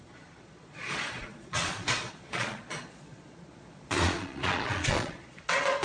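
Cats scuffling and chasing: a run of short rustling scrapes and bumps, with a sharp knock about three and a half seconds in.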